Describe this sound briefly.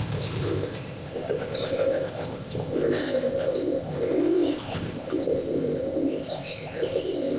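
A flock of domestic pigeons cooing, with bursts of wing flapping as birds flutter in around the feeding hand.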